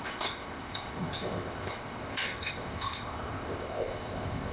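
Spoons clinking against plates as two people eat: a few separate clinks, the loudest about two and a half seconds in and another near the end.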